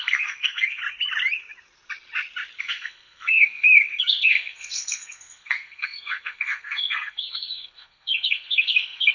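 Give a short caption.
Birds chirping and chattering in quick runs of high notes, phrase after phrase with a few short pauses.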